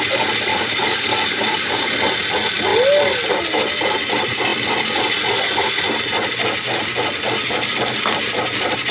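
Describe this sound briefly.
Small battery motor of an egg-decorating spinner turning an egg, running steadily with a regular pulsing rattle.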